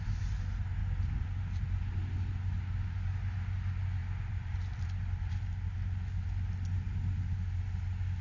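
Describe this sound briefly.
Toyota Tundra's 5.7-litre V8 idling steadily, a low even rumble.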